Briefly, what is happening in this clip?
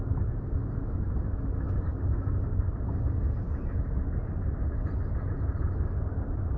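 Steady low rumble of outdoor background noise with a faint steady hum above it, unchanging throughout.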